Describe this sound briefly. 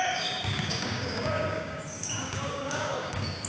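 A basketball being dribbled and bounced on a hardwood gym floor amid players' voices and calls, echoing in a large gymnasium.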